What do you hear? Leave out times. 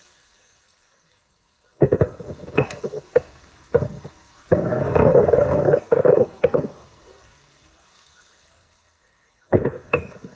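Stone mortar and pestle (molcajete and tejolote) grinding garlic and spices: rapid stone-on-stone grinding and pounding strokes.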